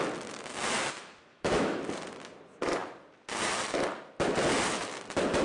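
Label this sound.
fireworks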